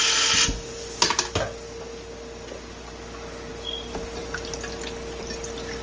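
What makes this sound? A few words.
water tap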